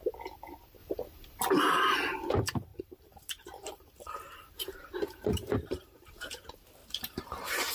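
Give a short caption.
Close-up eating sounds: chewing and mouth noises with scattered sharp clicks and crunches.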